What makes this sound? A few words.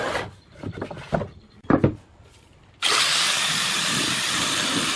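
angle grinder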